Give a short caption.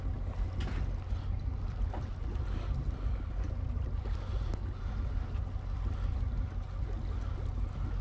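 Fishing boat under way at trolling speed: a steady low engine drone, with wind rumbling on the microphone.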